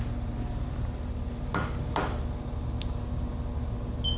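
Haas CNC mill control panel standing by with a steady low hum; two sharp clicks about halfway through, then a single short, high beep from the control as a key is pressed near the end.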